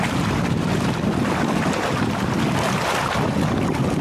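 Wind buffeting the microphone over water lapping and splashing, a steady rushing noise.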